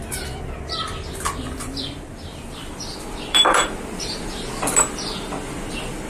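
Small birds chirping over and over in short falling calls, while a metal spoon clatters against a bowl a little over halfway through, followed about a second later by a single sharp clink.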